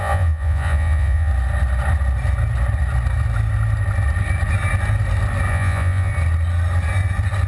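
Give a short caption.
Side-by-side UTV's engine and drivetrain running steadily while driving along a dirt trail, heard from inside the open cab as a loud low drone, with a few brief knocks.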